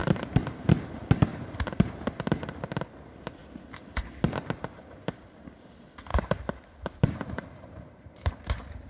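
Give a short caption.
Aerial firework shells bursting in a professional display: sharp bangs, many in quick runs.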